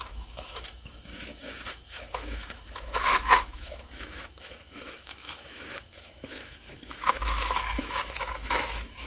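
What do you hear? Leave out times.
Close-miked biting and chewing of dry, flaky freezer frost.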